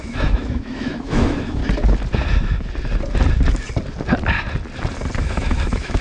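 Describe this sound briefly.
Mountain bike tyres clattering over the planks of a wooden boardwalk and knocking over roots and rocks on dirt singletrack: a dense, uneven run of clacks and thumps over a steady low rumble.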